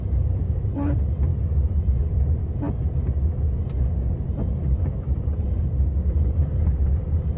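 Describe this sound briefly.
Snowplow truck driving, heard from inside the cab: a steady low rumble of engine and road noise.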